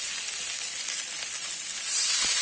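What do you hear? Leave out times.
Leftover roast duck and chicken sizzling in oyster sauce in a hot wok, with a metal wok spatula stirring and scraping against the pan in frequent short clinks.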